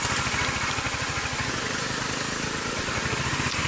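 Royal Enfield Hunter 350 motorcycle's single-cylinder engine idling faintly with a steady, even pulse; two sharp clicks near the end.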